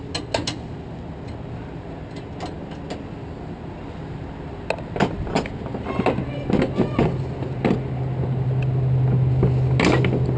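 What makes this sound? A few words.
door latch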